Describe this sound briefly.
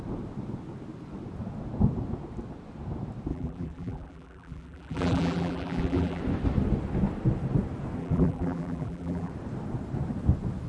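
Thunder with rain falling.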